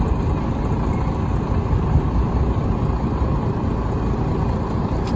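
A heavy diesel vehicle, likely a bus, idling: a steady low engine sound with no change.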